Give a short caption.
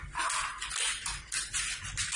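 Thin clear plastic tray crinkling in a series of short, irregular rustles as a hand rummages in it among loose pistachio shells.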